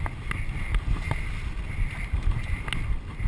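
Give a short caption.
Mountain bike riding fast over dirt single track: frequent clicks and rattles from the bike on the rough ground, over a low wind rumble on the microphone.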